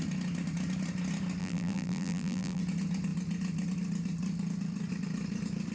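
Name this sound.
model aircraft engine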